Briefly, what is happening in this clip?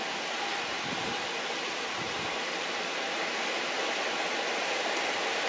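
Heavy storm surf from a typhoon breaking and churning against a rocky shore and sea cliff: a steady rush of water noise that swells and eases slowly.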